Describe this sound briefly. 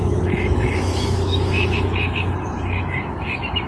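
Frogs croaking from a reedy pond.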